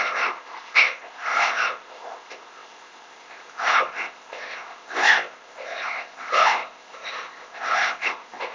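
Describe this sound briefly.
Hand-filing the cutters of a chainsaw chain.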